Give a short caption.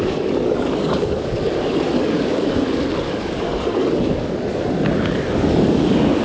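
Shallow beach surf rushing and foaming around wading legs, a steady churning wash, with wind on the microphone.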